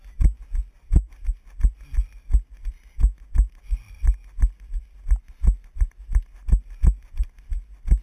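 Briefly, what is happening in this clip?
Running footfalls on a dirt trail, picked up through a body-worn GoPro.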